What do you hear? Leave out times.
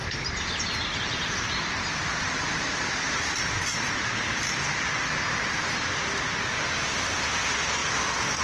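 Street traffic noise.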